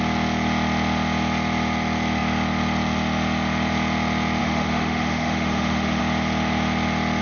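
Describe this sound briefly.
Small engine running steadily at an even speed.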